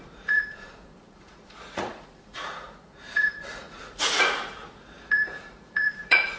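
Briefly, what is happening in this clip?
Hard breathing of a man doing two-arm kettlebell jerks.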